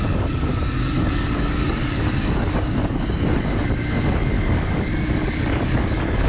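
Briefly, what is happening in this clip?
Honda CBR300R's single-cylinder engine running under way, its pitch climbing and dropping a few times with the revs. Heavy wind buffeting on the microphone.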